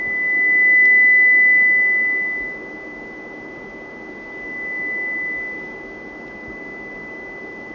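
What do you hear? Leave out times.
A 2000 Hz pure sine test tone from a small speaker driven by a homemade analog graphic equalizer.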